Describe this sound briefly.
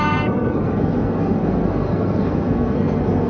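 Indian Railways electric locomotive approaching with a steady running rumble, sounding its horn in two long blasts.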